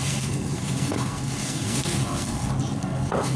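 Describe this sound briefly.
Hands in thin plastic gloves tossing diced raw potatoes in a bowl: a steady crinkling rustle.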